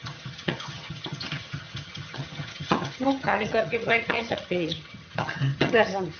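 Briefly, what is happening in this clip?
Besan-battered onion fritters (pyaji) deep-frying in hot oil: a steady sizzle dotted with many small crackling pops.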